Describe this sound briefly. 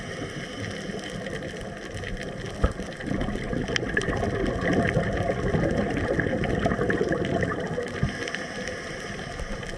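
Underwater sound of scuba divers breathing through regulators.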